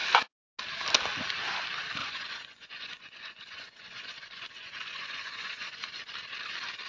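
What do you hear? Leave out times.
A metal spatula scraping and stirring food around a steel frying pan set over a wood fire, in quick repeated strokes.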